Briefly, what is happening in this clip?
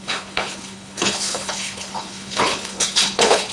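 Light, irregular clinks and knocks of china crockery, such as a teacup and saucer being handled.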